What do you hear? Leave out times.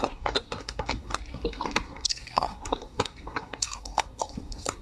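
Close-miked chewing of a mouthful of ice cream bar.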